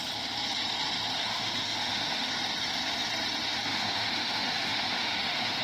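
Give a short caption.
Tractor engine running as it drives a reaper cutting standing wheat, steady in tone and growing steadily louder as it comes closer.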